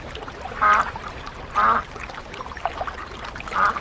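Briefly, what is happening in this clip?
Ducks quacking: about nine short quacks in an uneven series.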